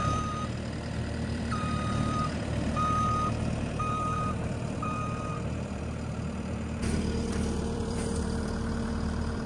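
New Holland C332 compact track loader's diesel engine running while its backup alarm sounds five short beeps about a second apart. The beeping stops about five and a half seconds in and the engine keeps running.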